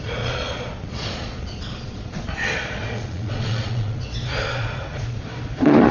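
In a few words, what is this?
breathing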